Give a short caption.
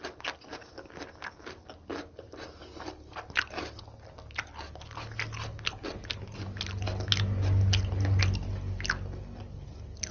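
Close-miked eating: a man chewing and biting chicken gizzard curry and roti eaten by hand, with many short wet clicks and smacks.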